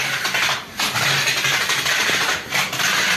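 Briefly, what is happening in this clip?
Matchboxes standing on end toppling in a long domino chain on a wooden floor: a fast, continuous clatter of small boxes tapping onto one another.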